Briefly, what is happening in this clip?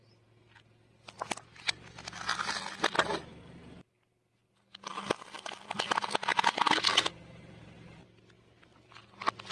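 Car tyre slowly rolling over and crushing brittle things: three separate bursts of crunching and crackling, from crispy fried snacks and from plastic snack packaging and cups. A low steady hum sits under the quieter gaps between the bursts.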